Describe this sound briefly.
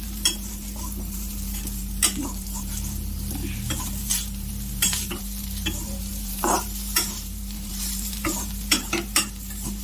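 Soya chunks, potato, onion and green chillies sizzling in a kadai while a spatula stirs and scrapes them against the pan, giving a steady frying hiss broken by sharp scrapes and clicks.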